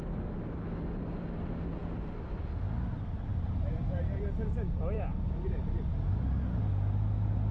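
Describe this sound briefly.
Honda Gold Wing F6B motorcycle's flat-six engine running under way with road and wind noise.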